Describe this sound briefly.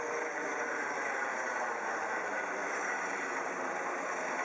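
Eurocopter EC135 twin-turbine helicopter flying overhead and away after takeoff, its rotor and turbine noise loud and steady.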